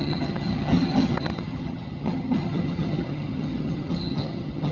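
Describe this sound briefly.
Freight train of flat and container wagons rolling past at close range, a steady rumble of wheels on rail.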